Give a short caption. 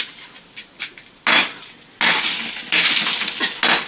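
Broken concrete and hollow-block pieces knocking and clinking against each other and the concrete tomb ledge as they are pulled out of an opened tomb niche by hand.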